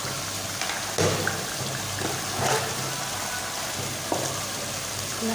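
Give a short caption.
Onion-tomato masala sizzling in oil in an aluminium pot, stirred with a wooden spoon that scrapes and knocks against the pot a few times.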